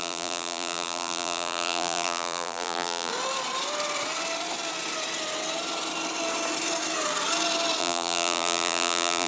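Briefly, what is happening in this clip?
Scale RC crawler, an RC4WD Trail Finder 2, driving slowly. Its electric motor and gearbox whine.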